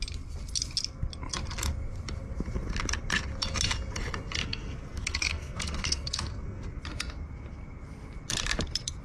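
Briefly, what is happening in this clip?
Metal hand tools clinking and scraping: an adjustable wrench and pliers knocking against the brass fitting of an LPG gas hose as it is tightened, in many short, irregular clicks.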